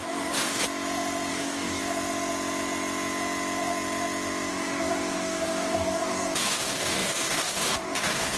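HVLP spray gun hissing in a few short bursts, over the steady hum of the air-supply motor. About six and a half seconds in, the hiss becomes loud and almost continuous, broken only by brief pauses.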